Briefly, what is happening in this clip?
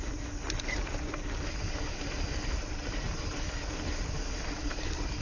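Nukeproof Scout 275 hardtail mountain bike ridden fast down a loose dirt trail: wind buffeting the microphone and tyres rumbling over the ground.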